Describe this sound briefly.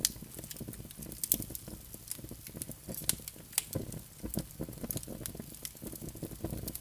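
Wood fire burning in a fireplace: a steady low rumble of flames with frequent, irregular small crackles and pops from the burning logs.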